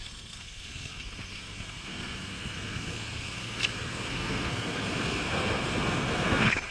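Wind and road noise from a moving truck: a steady rush with a low rumble that slowly grows louder, then drops off suddenly near the end, followed by a few brief high sounds.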